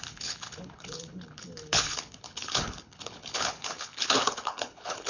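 Foil wrapper of a Pokémon booster pack crinkling and crackling in the hands as it is opened, a dense run of short crackles with a sharper crack about two seconds in.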